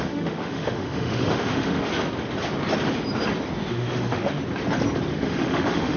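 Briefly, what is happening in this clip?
Freight train rolling past, its cars' wheels clicking over the rail joints in a steady clickety-clack.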